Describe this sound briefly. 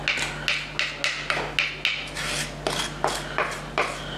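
A spatula scraping thick chocolate ice-cream mixture out of a mixing bowl into a plastic tub.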